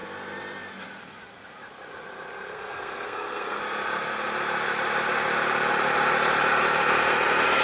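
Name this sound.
auto-rickshaw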